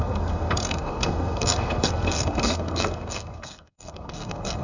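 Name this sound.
ratchet wrench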